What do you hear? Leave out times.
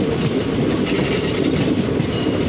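Passenger train running, heard from an open coach window: a steady rumble and rattle of wheels on the rails, with a few brief high squeals as the train rounds curves.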